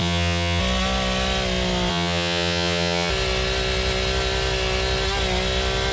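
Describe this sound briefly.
Two-stroke chainsaw running at high revs while cutting through wood.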